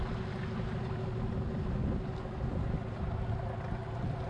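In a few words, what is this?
boat motor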